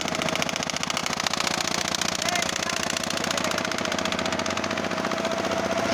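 A wooden boat's engine running steadily, with a rapid, even knocking beat and a faint steady whine over it.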